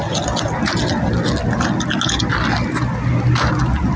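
A dog chewing and crunching food: faint, irregular crunches and clicks.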